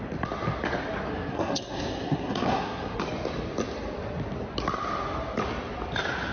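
Pickleball rally: paddles striking the hollow plastic ball and the ball bouncing on the hardwood court, a string of sharp pops about every half second, echoing in a large gym. Short sneaker squeaks on the hardwood come in near the end.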